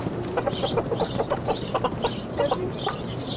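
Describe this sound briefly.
Chickens clucking steadily in quick, overlapping clucks, with high chirps over them.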